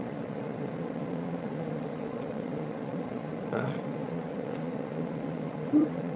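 Steady room hum with a few faint, light clicks of small screws being handled and driven with a precision screwdriver into a laptop motherboard.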